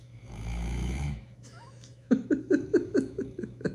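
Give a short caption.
Great Dane puppy snoring in deep sleep.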